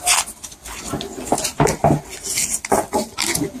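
Paper tape being peeled off and wrapped by hand around the end of a craft wire: quiet, scattered crinkles and rustles, with two louder ones near the start and just before two seconds in.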